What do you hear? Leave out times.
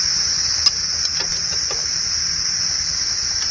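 Steady high-pitched insect chirring.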